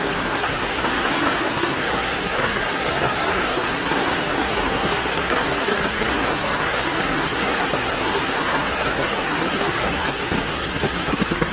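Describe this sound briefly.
Heavy downpour: a steady, dense patter of rain that does not let up.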